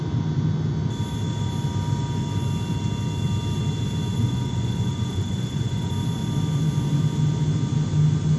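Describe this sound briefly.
Turboprop airliner's engines and propellers heard from inside the cabin during landing: a steady low propeller drone with a thin engine whine over it, through the final approach and the roll down the runway.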